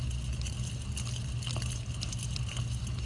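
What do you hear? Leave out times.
Plastic flying-saucer hamster wheel spinning under a running hamster.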